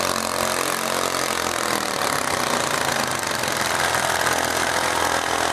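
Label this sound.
tractor engine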